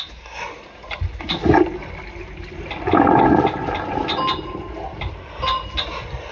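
Water splashing and sloshing in a bathroom sink as a wet stuffed animal is handled, loudest about three seconds in. Scattered light knocks and clicks of things being moved around the sink and counter.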